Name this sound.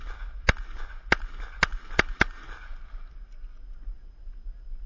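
pistol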